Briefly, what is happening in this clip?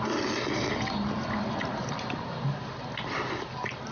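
A person eating noodle soup.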